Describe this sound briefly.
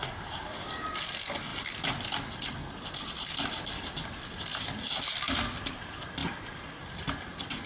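Trials bicycle ridden over rock: the freewheel ratchet clicks as the pedals are kicked back, with sharp knocks from the wheels landing and short scraping hisses.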